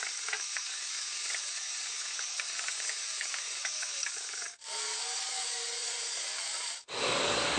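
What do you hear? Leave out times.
Hand sanding of automotive primer with 320-grit paper on a dust-extracting sanding block: a steady scratchy rubbing hiss with the suction of the vacuum line under it. The sound breaks off and resumes abruptly several times.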